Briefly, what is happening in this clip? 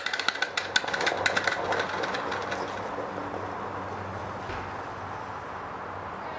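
Torch-heated steel go-kart axle plunged into ice water to quench and harden it.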